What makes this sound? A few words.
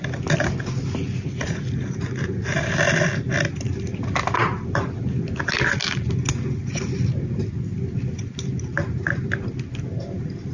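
plastic bag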